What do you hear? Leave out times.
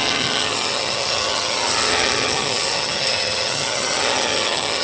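Brush cutter engine running at cutting speed, its pitch wavering as the blade bites into tall grass.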